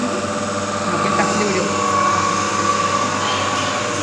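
DC shunt motor running at a steady speed: a constant hum with a steady high whine.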